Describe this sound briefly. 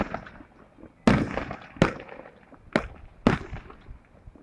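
Aerial fireworks going off in quick succession.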